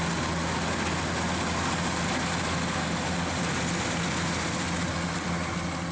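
Kubota tracked rice combine harvester working in a paddy: a steady, loud diesel engine drone with a low hum, mixed with the running noise of its cutting and threshing machinery.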